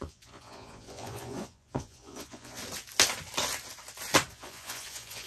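A knife cutting open a cardboard shipping box: scratchy slicing and tearing through the packing tape, broken by several sharp taps and clicks.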